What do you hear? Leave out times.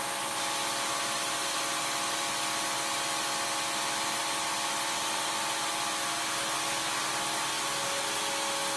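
Benchtop electric jointer running steadily at full speed while the edge of a cherry slab is fed across its cutterhead.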